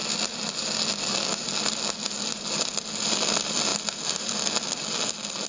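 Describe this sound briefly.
Steady, crackling hiss, strongest in the high range, over a faint low hum.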